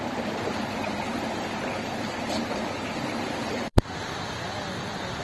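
Steady rushing of flowing stream water, with a brief dropout and a sharp click about three and a half seconds in.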